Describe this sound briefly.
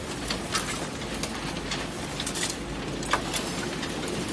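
Belt conveyor and recycling-plant machinery running, carrying loose scrap cardboard, paper and plastic packaging: a steady hum with scattered irregular clicks and rattles.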